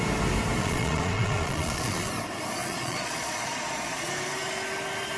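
Electric motors of a Huina 580 RC excavator running as the boom and bucket move through mud. The whine shifts pitch a couple of times as the arm's movements change.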